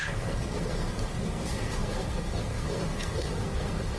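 Writing by hand on paper: short, faint scratchy strokes as block capitals are printed, over a steady low room hum.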